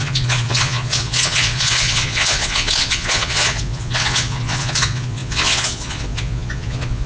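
Plastic candy pouch crinkling as it is handled, in dense bursts of crackles that thin out toward the end.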